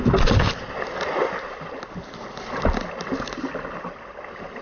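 The hull of a small jet kayak splashes and scrapes for under a second as it runs aground on a muddy riverbank, with its jet drive off. This is followed by faint scattered knocks and rustling.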